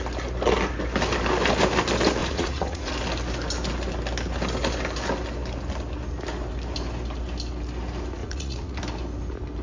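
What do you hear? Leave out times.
Popped popcorn poured from a paper bag into a bowl: the bag crinkles as it is lifted.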